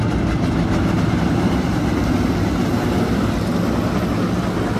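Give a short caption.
A pack of USRA stock cars, with V8 engines, running together around a dirt oval. The engine notes overlap and slide up and down in pitch as cars go past.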